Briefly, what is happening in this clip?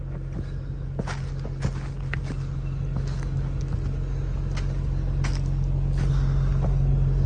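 Footsteps crunching on dry leaves and rocks, with a Jeep Wrangler's engine idling steadily. The engine grows louder as the walker comes up alongside the Jeep.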